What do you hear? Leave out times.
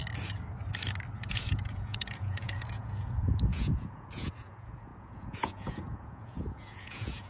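Krylon Fusion aerosol spray paint can spraying in many short hissing bursts, light passes of paint over book page edges, with a low rumble underneath.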